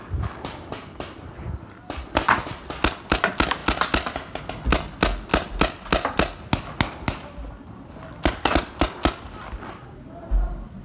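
Paintball markers firing in runs of sharp pops. The shots are scattered at first and densest from about one and a half to seven and a half seconds in, followed by a quick burst of about five shots and a few fainter ones near the end.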